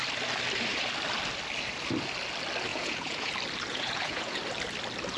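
Water splashing and trickling as a bait bucket is dipped and emptied over the side of a kayak, with a single dull knock about two seconds in.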